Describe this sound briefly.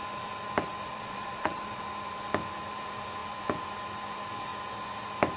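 Electric heat gun blowing hot air steadily into a plastic shell.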